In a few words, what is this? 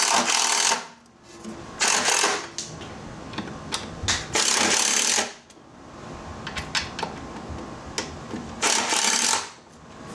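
cordless drill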